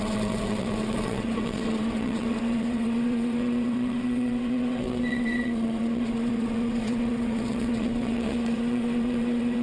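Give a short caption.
Citroën C2 R2 rally car's engine heard from inside the cockpit, running hard at a nearly steady high pitch under full load.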